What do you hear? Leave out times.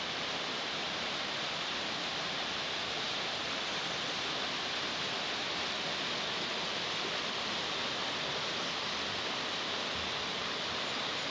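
Shallow river rushing steadily over rocky riffles and spilling past the edge of a low concrete crossing: an even, unbroken hiss of moving water.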